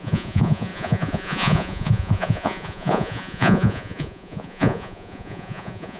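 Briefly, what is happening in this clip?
Irregular knocks, clicks and rustling from a fuel pump module and its plastic wiring connectors being handled and set into the fuel tank opening.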